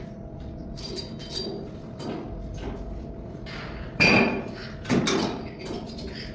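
Metal clanks and knocks from a gym leg extension machine as it is worked, the loudest a sharp clank about three and a half seconds in and a few more just after, over a faint steady hum.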